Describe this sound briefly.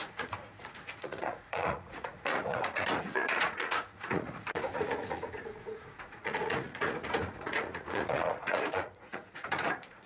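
Workshop clatter from a hand-operated plastic injection press and its metal mould being worked: many irregular metal clicks and clanks, over a steady low hum.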